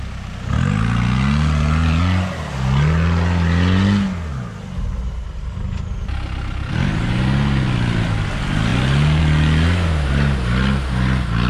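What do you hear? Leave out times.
Land Rover engines revving up and down again and again as the 4x4s churn through deep mud pools, with mud and water splashing around the wheels.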